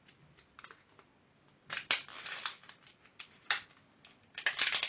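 Small items being handled on a desk: a few light clicks, then two spells of crinkling rustle, about two seconds in and again near the end.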